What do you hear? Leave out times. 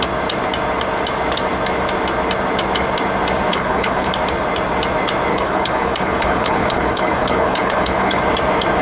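Class 59 diesel-electric locomotive running as a light engine: its EMD two-stroke V16 engine drones steadily, with a fast, even ticking over it.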